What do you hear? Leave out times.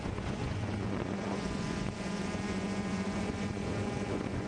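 DJI Phantom 2 quadcopter's four motors and propellers buzzing in flight, picked up by its onboard camera, with wind hiss.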